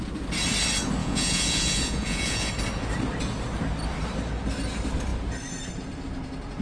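CSX freight train rolling by with a steady low rumble, its wheels squealing in high-pitched bursts about half a second in and again near the end. Road traffic passes close by.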